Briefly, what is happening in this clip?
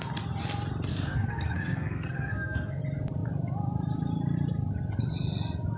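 Roosters crowing, several drawn-out calls at different pitches, over a steady low rumble.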